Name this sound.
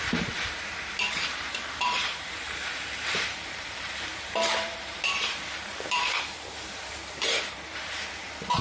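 spatula stirring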